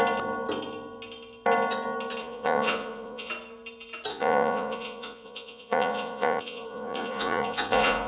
Metal + Decay (Metal Reel)
This is an excerpt from Slow Decay, a project commissioned by Istimrar 2021 - An Irtijal Festival Initiative
Drumming by Nadia Daou playing various percussions on a steel metal plate.
drums, metal, morphagene, noise, percussion-loop